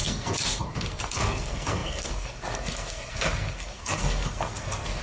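Puppies moving about, with irregular light taps and scuffles, about six or seven in all.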